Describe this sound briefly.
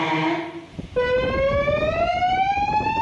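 A boy's voice mimicking a siren into a microphone. A few short vocal calls come first.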